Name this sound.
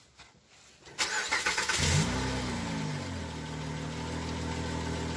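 car engine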